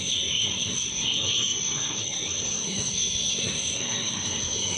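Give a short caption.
Insects calling: one steady, high-pitched drone throughout.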